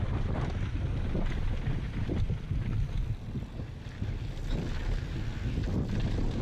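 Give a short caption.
Wind buffeting the camera's microphone as a mountain bike rides fast down a dirt trail, with the tyres rumbling over gravel and many short knocks and rattles from the bike over bumps.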